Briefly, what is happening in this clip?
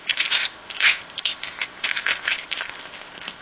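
Plastic clicks and rustling as the Earth Virgo Beyblade is handled on a green ripcord launcher and the toothed ripcord is fitted.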